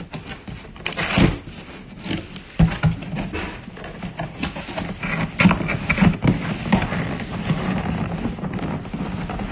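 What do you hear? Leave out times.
Cardboard box being handled and opened: scattered knocks, taps and rubbing of cardboard.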